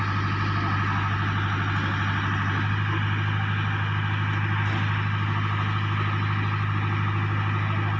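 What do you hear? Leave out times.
JLG 120SX telescopic boom lift's diesel engine running at a steady speed, a constant low hum with a busy steady drone above it and no change through the whole stretch.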